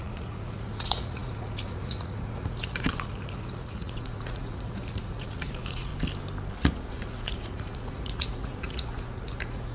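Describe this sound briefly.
Close-miked crunching and chewing of crisp fuchka (pani puri) shells being bitten and eaten, with wet mouth sounds between the sharper crunches.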